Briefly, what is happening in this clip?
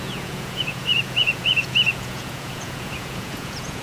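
A bird calling in open country.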